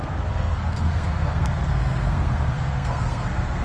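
Steady low rumble of a small business jet's engines at taxi power as it lines up on the runway.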